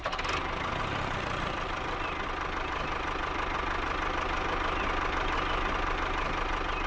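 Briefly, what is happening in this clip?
A motor running steadily with a dense, rapid mechanical clatter, like an engine idling.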